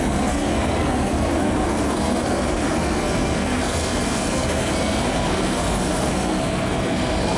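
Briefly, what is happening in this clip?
Steady jet engine roar from a taxiing Airbus A380 at low thrust.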